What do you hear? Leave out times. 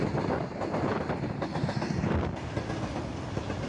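Freight train of tank wagons rolling past close by: a steady rumble of wheels on rails with rapid, irregular clacking.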